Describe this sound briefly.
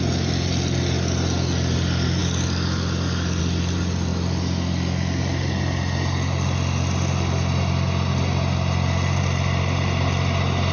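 Small Yanmar compact diesel tractor engine running steadily as the tractor drives across the lawn.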